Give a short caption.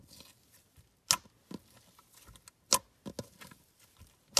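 Cloud cream slime being pressed, poked and stretched by hand: irregular sharp clicks and pops, with longer crackling stretches in between.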